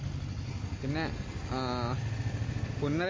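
A vehicle engine idling steadily with a low, even pulse, under a few short snatches of voice.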